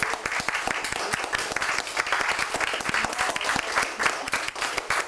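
Audience applauding, a steady spatter of many hand claps.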